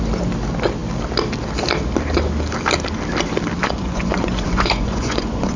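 Close-miked biting and chewing of a sesame-topped puff-pastry roll filled with tomato and cheese, an irregular run of small crisp crunches several times a second.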